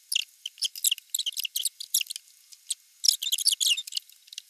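Small mealtime noises: irregular light clicks and crackles, bunching densely about three seconds in and again near the end.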